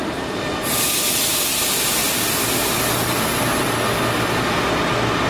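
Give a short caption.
EP20 'Olymp' electric locomotive humming at a standstill.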